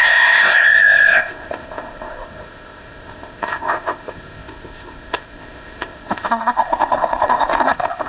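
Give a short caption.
A flock of chickens, hens and a rooster, calling.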